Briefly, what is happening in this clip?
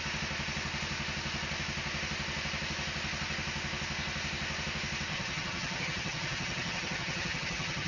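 A few light clicks from the motorcycle's ignition key.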